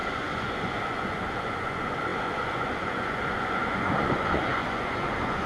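Steady wash of ocean surf against a rock ledge, with wind on the microphone.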